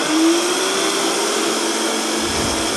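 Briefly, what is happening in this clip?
High-powered countertop blender running steadily as it purées beans, tomato, onion, garlic and water into a smooth soup, with a tamper worked through the lid.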